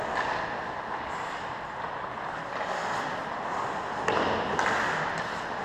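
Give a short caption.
Ice hockey rink sounds: skate blades scraping and hissing on the ice, with many sharp clacks of sticks and puck echoing in the arena.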